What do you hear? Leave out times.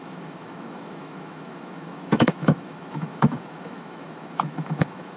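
Typing on a computer keyboard: separate keystroke clicks in several short runs with pauses between.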